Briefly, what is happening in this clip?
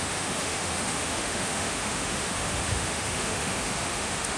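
Steady rain falling on a street and on tree leaves, an even hiss.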